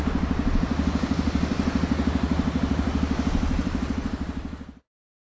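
Shinkansen train wheels running over the rail joints on an elevated viaduct: a rapid, even clatter over a steady low rumble, easing off near the end and then cutting off suddenly about four and a half seconds in.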